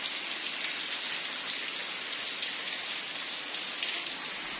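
Steady rain falling on puddles and wet ground, an even hiss with no let-up.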